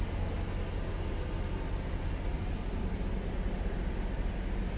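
Steady low rumbling hum of running machinery heard inside a diesel motorhome's cabin, with no breaks or changes.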